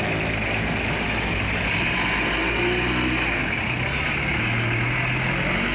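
Street traffic, with a motor vehicle engine running close by, its pitch rising and falling with the throttle.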